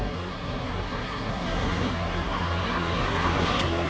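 Road traffic: a motor vehicle's engine hum and tyre noise on the road, growing louder as it passes close by toward the end.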